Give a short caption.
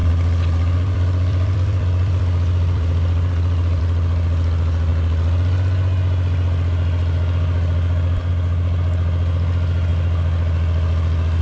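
1962 Farmall 560 tractor engine running steadily under load while pulling a mouldboard plow through stubble.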